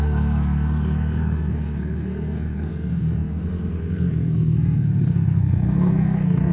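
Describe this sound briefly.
Two small four-stroke dirt bike engines, a Honda 110 and a Suzuki DR-Z70, running at gentle throttle as the bikes circle the grass. The engine note wavers up and down.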